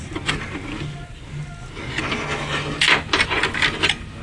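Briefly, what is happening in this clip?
Metal clicks, knocks and scrapes from a car door lock and actuator assembly being handled and worked out of the inside of the door.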